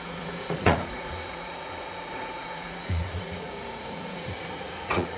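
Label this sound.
paper shredder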